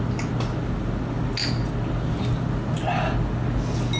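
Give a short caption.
Plastic water bottle being uncapped and handled.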